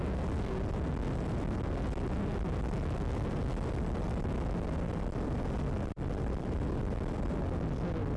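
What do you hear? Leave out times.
Yamaha Tracer 9GT's 890 cc inline-three engine pulling hard under acceleration.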